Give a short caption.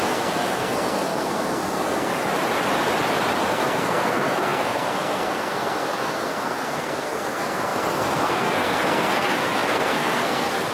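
Heavy ocean surf in a strong swell, waves breaking on a rocky shore.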